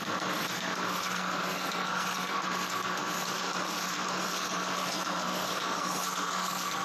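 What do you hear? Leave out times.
Heidelberg GTO offset printing press running: a steady mechanical clatter with a constant whine and a regular, repeating cycle beat.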